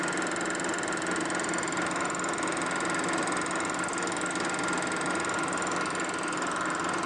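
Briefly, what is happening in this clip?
A few short knocks.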